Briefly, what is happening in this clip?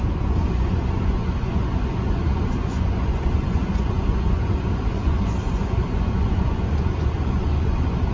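Steady low rumble of a semi truck's diesel engine and drivetrain, heard from inside the cab as it rolls slowly.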